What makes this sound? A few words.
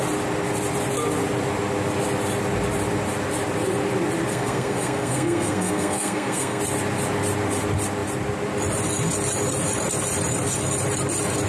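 sieve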